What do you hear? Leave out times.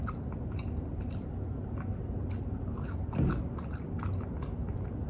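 Close-miked chewing of McDonald's french fries: soft wet mouth sounds with many small clicks.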